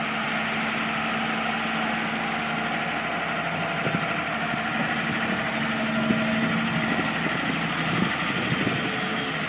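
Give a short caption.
A tracked excavator's diesel engine running steadily under load as it climbs onto a flatbed truck.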